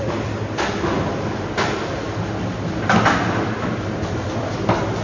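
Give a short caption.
A knife or cleaver knocking sharply and irregularly on a cutting board while a stingray is cut up, over a steady low hum.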